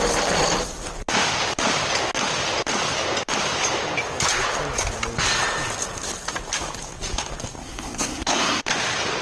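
A string of gunshots from a long gun: five quick shots about half a second apart starting a little over a second in, then several more spaced-out shots, each followed by a short echo.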